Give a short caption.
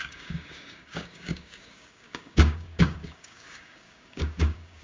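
Handling noises from reassembling a hammer drill's motor: the copper-wound field coil stator is worked into its orange plastic housing, with scattered light clicks and rattles.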